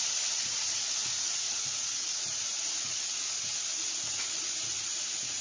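Cauliflower florets and onion-flower stalks sizzling in hot oil in a kadai, just added to the pan. A loud, steady frying hiss that eases off only slightly.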